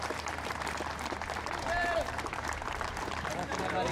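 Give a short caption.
Crowd voices and talk.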